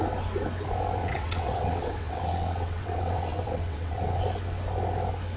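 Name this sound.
hum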